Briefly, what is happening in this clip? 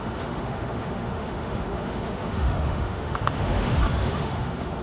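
A low rumble of background noise that swells loudly several times, with a few faint clicks.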